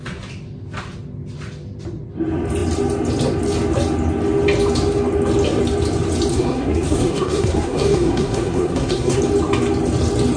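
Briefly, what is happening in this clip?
Kitchen tap turned on.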